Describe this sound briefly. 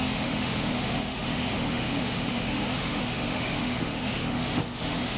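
The engine powering a circular sawmill runs steadily without cutting.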